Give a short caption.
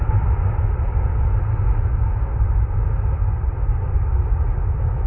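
Boeing 737 MAX 8's CFM LEAP-1B jet engines running with a steady, deep roar as the airliner rolls out and slows on the runway after landing.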